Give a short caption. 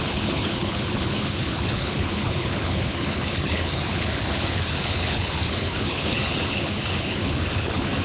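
OO gauge model railway goods wagons rolling past on sectional track.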